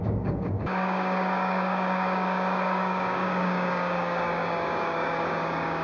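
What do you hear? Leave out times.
Strip of sandpaper rubbed quickly back and forth over a knife's epoxy resin handle.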